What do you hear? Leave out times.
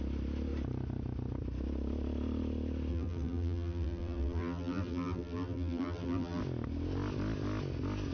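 ATV engine running under throttle while riding a rough dirt track. The engine pitch climbs.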